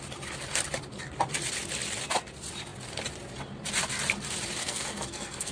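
Clear plastic packaging crinkling and rustling in the hands, with a few light clicks and taps as small plastic tubs and a glue tube are handled.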